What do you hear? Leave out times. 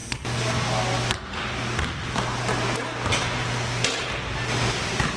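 Repeated basketball dunks on a portable hoop: the rim clanging and ringing as the ball is slammed through, mixed with the ball bouncing and shoes landing on the hardwood.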